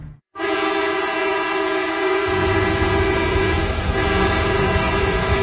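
Edmonton Oilers arena goal horn blasting: a loud, steady chord of several horn tones that starts suddenly just after a moment of silence and holds, sounding piercing and off-key, with a crowd cheering underneath from about two seconds in.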